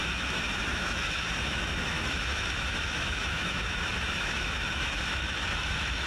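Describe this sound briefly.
Steady loud rush of air streaming past an aerobatic two-seat glider's canopy and the camera mounted on it in high-speed flight, with no engine.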